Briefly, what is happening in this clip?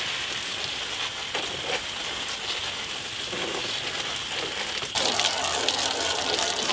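Garden hose spray nozzle watering potted hydrangeas.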